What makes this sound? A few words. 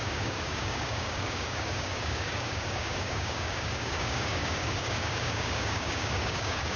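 stream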